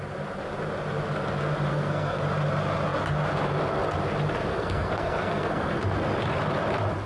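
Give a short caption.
OO gauge Class 143 Pacer model running over the pointwork: a steady motor hum that grows louder as the train comes closer.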